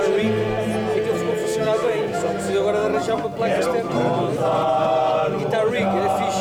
jantar em Trás-os-Montes